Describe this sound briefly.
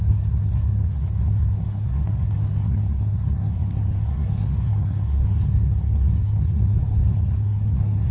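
Cessna 172's propeller engine running at low taxi power, a steady deep drone.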